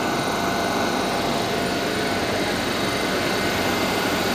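Steady hum and rush of noise inside an Athens Metro Line 3 train car, with a few faint steady tones running through it.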